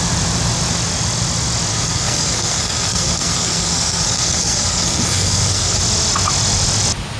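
Steady outdoor background noise, a hiss with a low hum, that starts and stops abruptly. A short double click comes about six seconds in.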